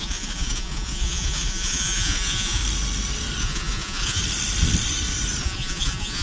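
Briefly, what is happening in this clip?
1/10-scale brushless electric RC car running on concrete.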